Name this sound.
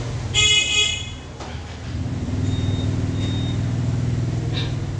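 traffic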